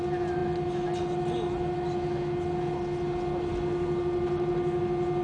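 Steady cabin drone of an Airbus A320 on the ground with its engines idling, carrying one constant mid-pitched tone with no rise or fall.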